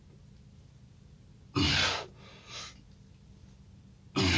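A man's sharp, forceful breaths out during push-ups, one with each repetition, about two and a half seconds apart. A quieter breath in follows.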